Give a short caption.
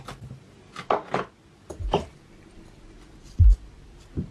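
Light clicks and taps of a glass jar of matchsticks and a candle jar being handled.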